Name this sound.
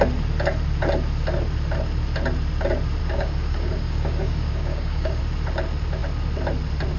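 vehicle engine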